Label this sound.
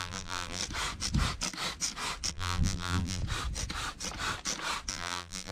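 spray bottle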